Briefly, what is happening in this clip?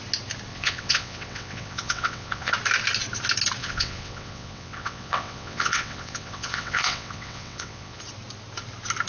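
Light plastic clicks and taps from handling a Roccat Kone Aimo Remastered gaming mouse as its body shell is pressed together, scattered and irregular in small clusters.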